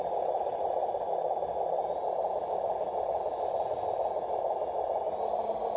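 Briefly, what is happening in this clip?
Electric drive motors and gearboxes of radio-controlled model trucks whining steadily as a model truck crawls over a load of dirt.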